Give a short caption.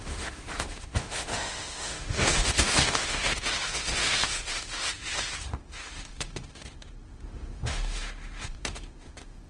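Paper being crunched and crumpled, crackling irregularly.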